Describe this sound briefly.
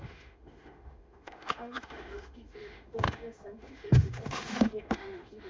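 Objects being handled and moved inside a metal wall safe: scattered clicks and scrapes.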